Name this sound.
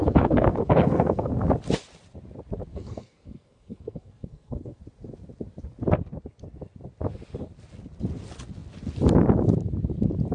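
wind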